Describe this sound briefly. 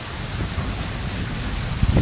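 Heavy rain pouring steadily onto wet cobblestones and puddles.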